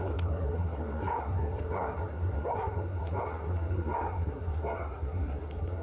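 A dog barking over and over, a short bark about every three-quarters of a second, above a steady low rumble.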